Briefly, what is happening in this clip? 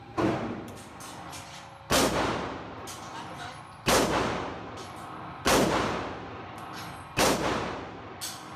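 Semi-automatic pistol fired in slow, deliberate single shots.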